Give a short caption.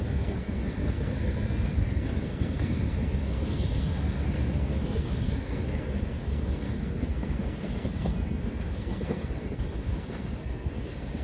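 Freight train of tank cars and covered hoppers rolling past at a grade crossing: a loud, steady low rumble of steel wheels on rail.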